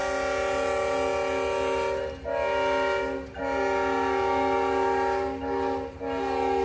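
Leslie RS5T five-chime air horn on a CSX locomotive sounding a long chord for a grade crossing, broken by four short releases about two and a half, three and a half, five and a half and six seconds in.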